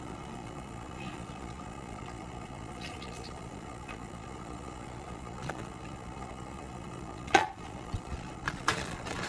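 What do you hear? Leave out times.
Foam clamshell takeout containers being handled and filled: scattered light taps and rustles.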